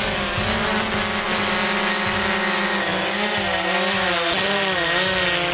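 Quadcopter drone's propellers whining as it hovers and sets down on a car roof, the pitch dipping and rising several times as the motors adjust thrust.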